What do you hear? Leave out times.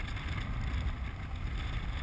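Wind buffeting the microphone and the steady rolling rumble of a land sailer moving across hard, dry lake-bed clay, with a few light clicks and rattles from the craft.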